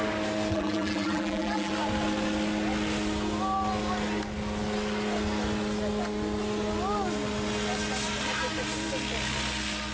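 Goblin 700 radio-controlled helicopter in flight: a steady hum from its rotors and drive, holding one pitch throughout.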